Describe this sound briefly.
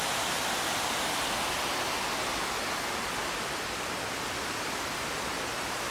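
Steady rush of whitewater on the Sol Duc River tumbling over rocks.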